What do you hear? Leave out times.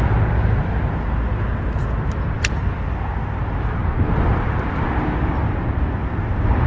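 Wind buffeting the microphone: a steady low rumble that rises and falls.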